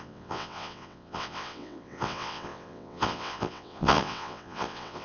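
Trampoline being bounced on, a landing about once a second, each with a sharp clanking rattle from the frame and springs.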